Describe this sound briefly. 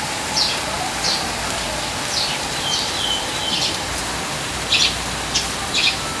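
Small birds chirping: many short, high chirps scattered throughout, over a steady low background rumble.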